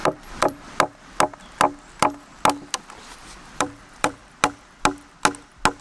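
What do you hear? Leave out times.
An axe chopping into a fresh ash log.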